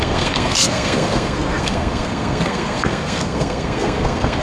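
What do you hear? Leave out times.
Wind buffeting the microphone over sea water splashing and slapping against a plastic kayak's hull in a choppy sea, with many small splashes scattered throughout.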